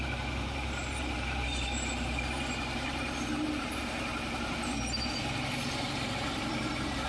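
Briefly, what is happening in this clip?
Heavy diesel earthmoving machinery running steadily, a low engine drone with scattered short metallic clanks and squeaks over it.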